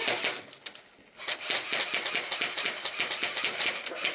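Airsoft electric rifle firing on full auto: a short burst at the start, then a longer burst of about three seconds, each a fast, even run of sharp clicks.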